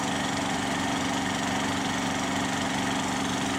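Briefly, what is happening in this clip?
An engine running steadily.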